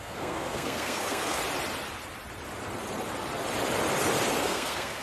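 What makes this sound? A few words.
sea waves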